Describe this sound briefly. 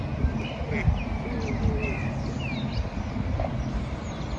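Small birds chirping and twittering, many short calls, over a steady low background rumble.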